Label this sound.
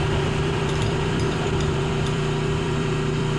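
lathe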